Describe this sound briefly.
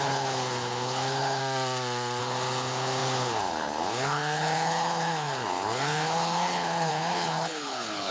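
Two-stroke gas chainsaw cutting into a large tree trunk at full throttle. The engine's pitch sags and recovers over and over as the chain bogs down in the cut and frees up.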